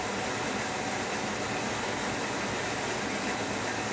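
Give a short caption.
GDS-100 spring coiling machine running steadily, feeding wire through its rollers and coiling a heavy rolling-door spring. The sound is a continuous mechanical din with several steady hums and no pauses.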